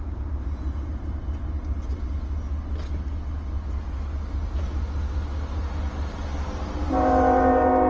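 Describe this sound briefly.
Diesel freight locomotive air horn blowing for grade crossings.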